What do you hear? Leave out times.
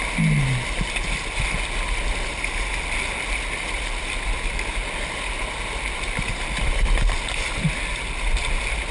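Steady rush of whitewater as a kayak runs a riverside riffle, with a few low thumps along the way.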